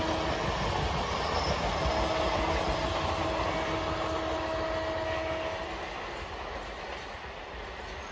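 Coaches of an Indian Railways express passenger train running past at speed, a dense steady rumble with a faint steady tone over it. About six seconds in the tone stops and the rumble fades as the last coach goes by.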